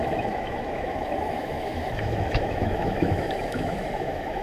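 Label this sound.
scuba bubbles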